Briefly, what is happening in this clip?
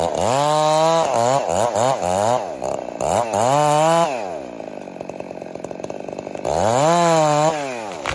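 Two-stroke chainsaw making a felling cut through a standing tree trunk.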